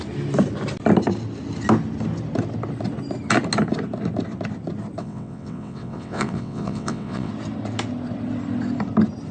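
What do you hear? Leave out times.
Wooden boards and corner clamps being handled on a wooden workbench.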